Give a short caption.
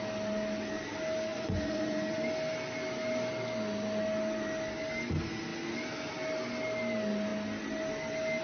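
Shark upright vacuum cleaner running on carpet.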